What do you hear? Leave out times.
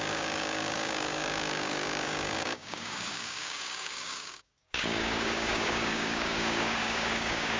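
Electrically driven M134 six-barrel minigun firing long continuous bursts, each heard as one steady buzz at its very high rate of fire.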